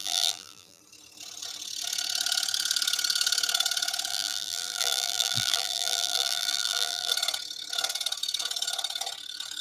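Scroll saw running, its blade chattering rapidly as it trims a little more off a slot in a thin piece of wood. The sound builds up over the first couple of seconds, runs steadily, and stops at the very end.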